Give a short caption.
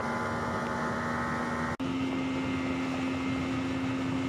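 Speedboat engine running steadily under way, with rushing water and wind noise.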